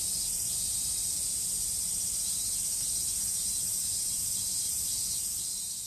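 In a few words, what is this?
insects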